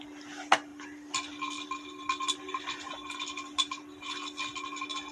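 Brandy glass handled close to the microphone: irregular light clinks and ticks with a faint ringing, starting with a single click about half a second in, over a low steady hum.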